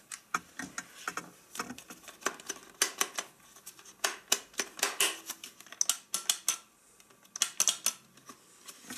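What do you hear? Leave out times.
Clicks and knocks from hands handling the plastic base of a Braun JB 3060 stand blender.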